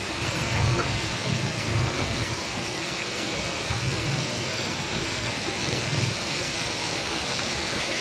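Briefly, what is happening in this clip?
Muddy floodwater pouring over a stone culvert wall in a steady rushing noise.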